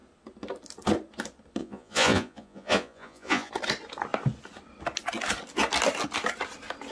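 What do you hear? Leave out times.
Cardboard retail box being handled and opened by hand: irregular knocks, taps and scrapes of cardboard.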